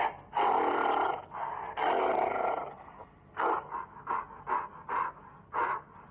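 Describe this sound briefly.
Gorilla calling.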